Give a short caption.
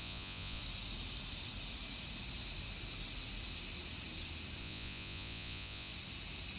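A steady chorus of insects: one high, even shrill that grows slowly louder, with a faint low rumble underneath.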